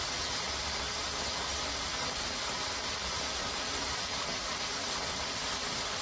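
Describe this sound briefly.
Lamb chops sizzling steadily in a Tefal OptiGrill Elite contact grill, with a few faint pops.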